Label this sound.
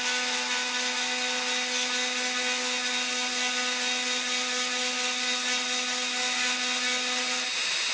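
CNC spindle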